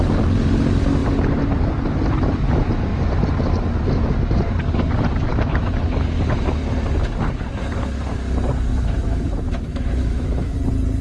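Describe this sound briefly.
BMW R1150 GS Adventure's boxer twin engine running as the motorcycle rides along, under heavy wind rush on the microphone. The engine note rises and falls with speed.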